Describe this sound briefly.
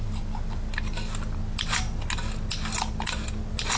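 Airstream KT door lock mechanism being worked by hand: scattered metal clicks and clacks from the latch bolt, lever and spring, with the keys in the lock jingling.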